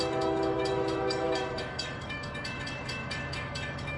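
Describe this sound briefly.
Road traffic noise.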